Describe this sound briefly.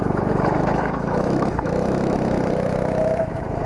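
Go-kart's 212 cc single-cylinder small engine running as the kart is driven, its note rising and falling with the throttle.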